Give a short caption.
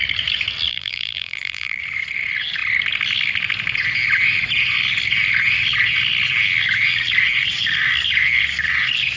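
Swiftlet lure call: a dense, unbroken chatter of high twittering chirps, the sound played from swiftlet houses to draw swiftlets in to roost and nest.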